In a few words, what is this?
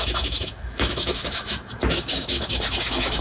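pastel drawing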